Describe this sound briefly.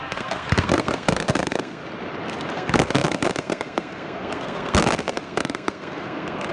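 Fireworks display: volleys of comets and low shells firing and bursting in quick clusters of sharp bangs, over a continuous hiss and crackle between volleys.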